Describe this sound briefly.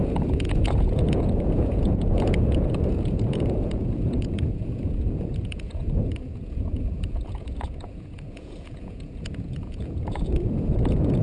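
Mountain bike riding over a trail: a steady rumble of tyres and wind on the GoPro's microphone, with scattered clicks and rattles from the bike.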